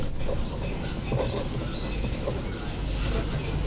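Pen scratching on paper as words are handwritten, with a regular series of short high-pitched chirps, about three to four a second, that stop near the end. A louder low sound swells at the very start and fades within about a second.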